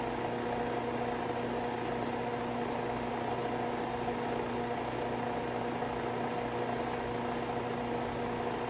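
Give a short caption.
Steady hum of a running machine, several constant tones at an even level with no change.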